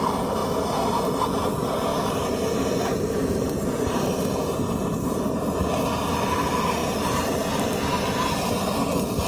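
Handheld gas torch burning with a steady hiss as its flame is held on kindling in a wood stove's firebox; the hiss cuts off at the end.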